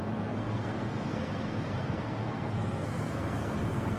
opening and closing of doors in the shopping center foyer, Aporee workshop
Germany, 2 February